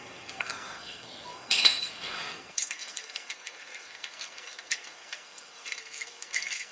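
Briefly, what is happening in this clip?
Metal clinks and a run of quick, irregular small clicks from a spark plug socket wrench as a spark plug is fitted into a lawn mower's Honda engine.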